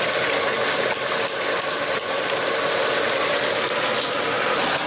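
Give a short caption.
Battered fish pieces deep-frying in a large wok of hot oil.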